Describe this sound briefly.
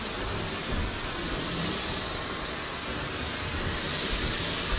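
Hose spraying water at about 180 degrees onto the aluminum walls and floor of a frozen livestock trailer to thaw it: a steady hiss of spray over an uneven low rumble.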